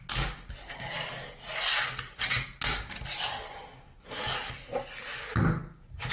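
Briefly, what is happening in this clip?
Fingerboard being skated by hand on a tabletop: the deck and wheels clack down again and again, with short stretches of rolling and scraping as it grinds along a metal rail.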